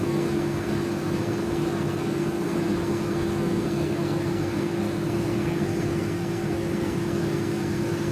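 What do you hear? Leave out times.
Reef aquarium pumps running: a steady hum with one strong constant tone over a soft hiss.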